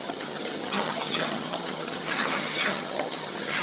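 Doner kebab paper box forming machine with heat sealing running: sharp mechanical clicks and knocks several times a second over a steady low hum.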